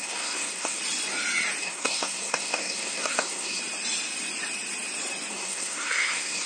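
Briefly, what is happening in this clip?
Steady high-pitched insect drone.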